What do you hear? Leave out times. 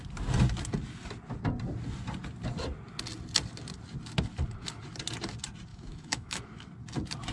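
Irregular small clicks, taps and rustles from hands working a copper gas pipe and its brass fitting in the tight space behind a motorhome oven, close to the microphone.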